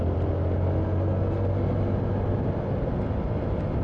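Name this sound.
motorcycle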